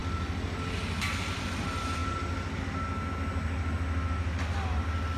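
Heavy diesel construction machinery running at idle close by, a steady low rumble, with a thin high tone that comes and goes over it. A sharp clank sounds about a second in and another about four and a half seconds in.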